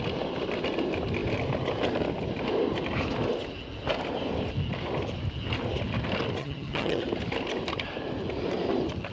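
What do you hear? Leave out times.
Guerrilla Gravity MegaTrail mountain bike riding fast down a dirt trail: a steady rush of knobby tyres rolling on dirt, broken by frequent clicks, knocks and rattles from the bike over the rough ground.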